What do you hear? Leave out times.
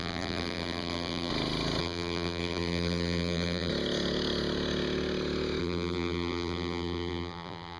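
Small single-cylinder four-stroke minibike engines, a 6.5 hp Greyhound and a 6 hp Tecumseh, running hard at high speed.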